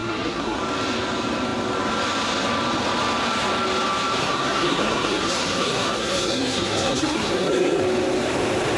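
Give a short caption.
Jet engines of a Boeing 777 freighter running as it taxis past, a loud steady rumble.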